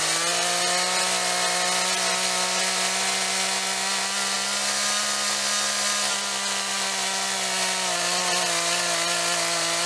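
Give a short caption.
Echo two-stroke chainsaw running at a lower engine speed.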